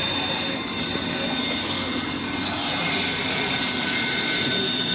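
Electric RC rock crawler's motor and gears whining steadily as it crawls up rock.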